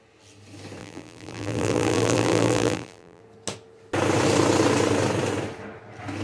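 Electric sewing machine stitching a gathered ruffle onto thin cotton, run in bursts. It builds up and runs for a couple of seconds, stops, and gives a single sharp click. It then runs again for about a second and a half, slowing, with a short last burst near the end.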